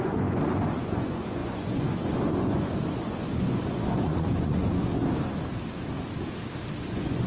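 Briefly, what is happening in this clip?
Rolling thunder rumbling in several waves and slowly dying away, over steady rainfall.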